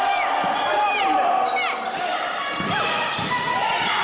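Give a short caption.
Basketball game in a gymnasium: a basketball bouncing on the hardwood court under constant shouting and talking from players and spectators, echoing in the hall.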